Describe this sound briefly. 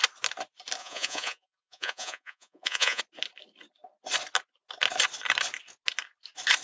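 Small clicks, taps and scrapes of tweezers, a soldering iron and a circuit board being handled on a wooden tabletop during soldering, in irregular bursts.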